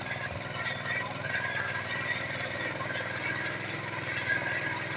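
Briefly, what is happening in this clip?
Small single-cylinder petrol engine of a walk-behind mini tiller running steadily under load as its spoked tines dig through soil.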